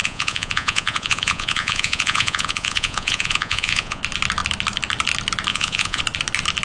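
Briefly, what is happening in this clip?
Steady, continuous typing on an Obliterated75 mechanical keyboard with lubed Drop Holy Panda tactile switches in an FR4 plate and GMK Cafe ABS keycaps: a dense, unbroken stream of key clacks.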